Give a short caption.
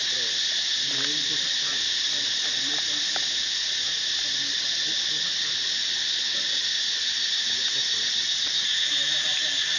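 Insects chirring steadily throughout.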